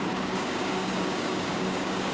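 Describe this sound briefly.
Popcorn production line machinery running: a steady rushing machine noise with a low hum that comes and goes.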